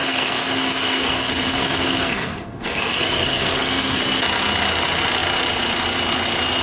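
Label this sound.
food chopper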